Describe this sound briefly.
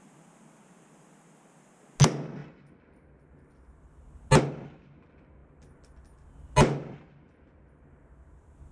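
Ruger SFAR semi-automatic .308 rifle firing ten single shots, each a sharp report with a short ringing tail.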